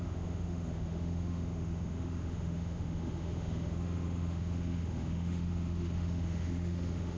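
A steady, low mechanical hum with a constant pitch, like a motor running.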